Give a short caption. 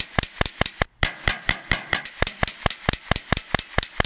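Gunfire from long guns. First come single shots, each trailing off in a long echo.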